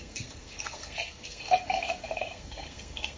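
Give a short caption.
Cider poured from a glass bottle into a drinking glass, faint.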